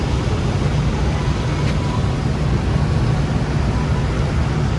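Steady road-traffic noise: a continuous low rumble of vehicles on a busy city boulevard, with no single vehicle standing out.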